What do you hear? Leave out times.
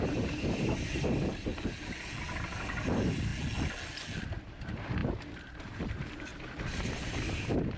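Mountain bike rolling down dirt singletrack: wind buffeting the microphone over a rumble of tyres on dirt, with frequent knocks and rattles from the bike over bumps.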